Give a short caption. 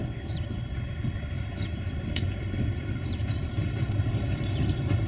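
Sulzer diesel engine of a CFR-class 060-DA1 (LDE2100) diesel-electric locomotive running as the locomotive rolls slowly closer, a low rumble with a steady whine that grows gradually louder.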